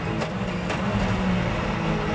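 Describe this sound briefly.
Porsche 911 GT3 Cup race car's flat-six engine heard from inside the cockpit at full racing pace.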